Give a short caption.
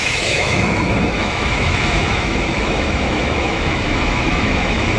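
F/A-18 fighter jets coming in low to land on an aircraft carrier, their jet engines loud, with a high whine that rises and falls as each jet passes.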